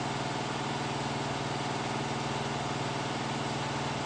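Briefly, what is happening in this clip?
Richpeace 12-head flat embroidery machine running, all heads stitching at once: a steady, even mechanical running noise during a test run.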